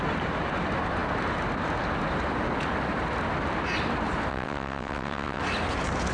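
Steady outdoor street noise, an even hiss of distant traffic, with a short high chirp about three and a half seconds in.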